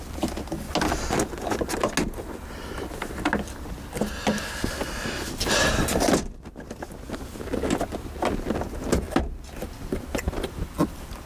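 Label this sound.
plastic duct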